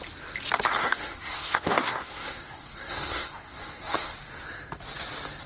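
A rake scraping and dragging through dry grass, dead leaves and brush in several irregular strokes.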